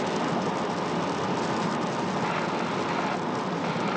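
Steady road and wind noise heard inside a car cabin driving at highway speed.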